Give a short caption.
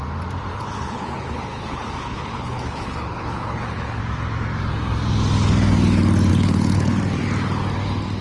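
Road traffic running steadily.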